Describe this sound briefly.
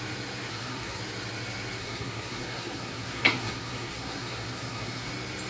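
Steady mechanical hum of a kitchen appliance or fan over a pot of dal cooking on a gas stove.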